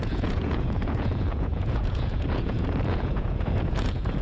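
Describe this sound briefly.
Wind buffeting a bicycle-mounted camera's microphone at racing speed, loud and steady.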